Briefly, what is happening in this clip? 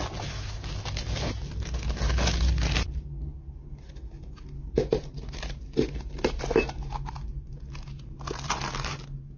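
Clear plastic wrap being peeled and torn off glass food containers, crinkling in several long stretches, with sharp clicks and knocks from the snap-lock plastic lids and the glass between them.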